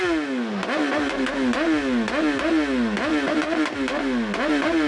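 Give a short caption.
BMW superbike's inline-four engine held against the rev limiter, the pitch bouncing rapidly up and down at the cutoff. Several times the throttle eases.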